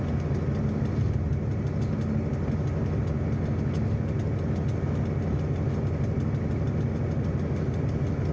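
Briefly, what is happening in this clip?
Diesel locomotive engine running steadily in a high throttle notch, a deep, even drone that holds without change.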